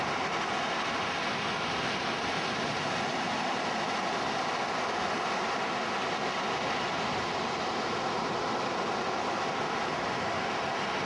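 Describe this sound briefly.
Rough surf breaking and washing up a sandy beach, a steady rushing noise.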